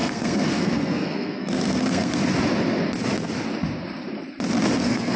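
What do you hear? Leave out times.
Aerial fireworks display firing a dense, continuous barrage of shell launches and bursts: a rapid, unbroken stream of bangs and crackling.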